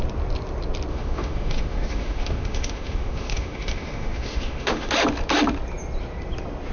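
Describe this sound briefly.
Light clicks and scrapes of a screwdriver tightening a hose clamp on a small water pump's hose.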